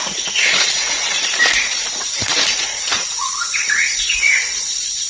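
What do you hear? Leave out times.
Birds singing short phrases of rising and falling whistled notes over a steady high insect drone.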